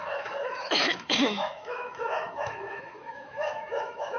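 Many dogs barking, with two loud barks close together about a second in.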